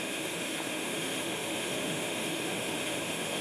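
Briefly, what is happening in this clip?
Model OO-gauge Adams Radial tank locomotive running steadily on a rolling road: a quiet, even whir of its electric motor and gears, with a few faint clicks.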